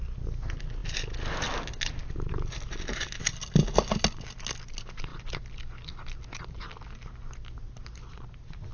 Marble Rock Way, Monroe, GA, USA - Cat Eating Breakfast
After meowing and scratching at the door for 10 minutes, the cat finally gets her owner to wake up and give her her breakfast. She eats it quick, even if she got distracted by a noise out in the hallway for a few seconds, and seems to enjoy every bite. I sat on the floor with her, placing a small mic behind her food dish to record this.
Georgia, United States of America